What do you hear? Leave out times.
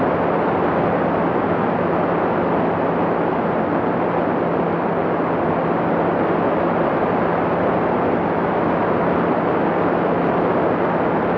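Light aircraft in level cruise: its engine and propeller run steadily under a rush of airflow, with a constant low hum and no change in power.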